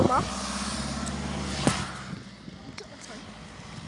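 A motor vehicle driving past on the road, a steady low engine hum with tyre noise that fades after about two seconds; a sharp click comes just before it fades.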